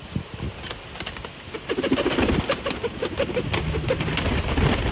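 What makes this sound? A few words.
pigeon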